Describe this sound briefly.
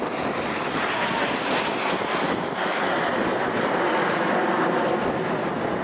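The Red Arrows' nine BAE Hawk T1 jets passing overhead in formation.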